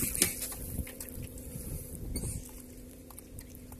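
Water sloshing and lapping against the side of a small fishing boat, with a low rumble of wind on the microphone. Through it run a faint steady hum and a few faint, irregular clicks.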